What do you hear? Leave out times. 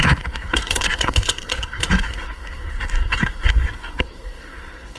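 Paintball markers firing: scattered shots and short quick strings.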